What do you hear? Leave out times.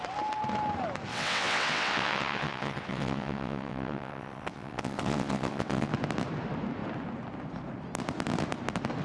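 Large fireworks display.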